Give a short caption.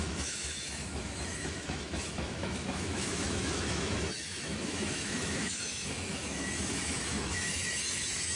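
Freight cars (tank cars and covered hoppers) rolling past close by: a continuous rumble of steel wheels on the rails, broken by repeated clacks as the wheel sets cross rail joints.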